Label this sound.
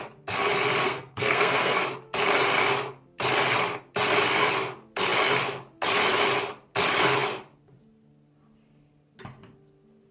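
food chopper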